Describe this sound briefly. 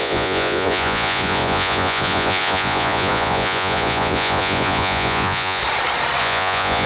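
Mercedes-Benz 450 SLC V8 idling steadily at operating temperature, not a cold start.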